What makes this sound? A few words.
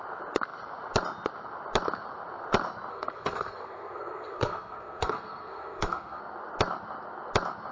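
gunshots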